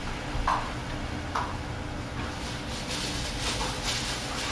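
Broccoli and carrots steaming and sizzling in a cast-iron skillet, a soft patchy hiss that grows from about halfway in, over a steady low hum. Two short sharp knocks come in the first two seconds.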